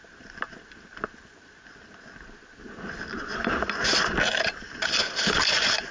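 Dry grass and clothing rustling and scraping against a body-worn action camera while walking through brush. It comes in loud, ragged bursts over the last three seconds or so, after two sharp clicks about half a second in.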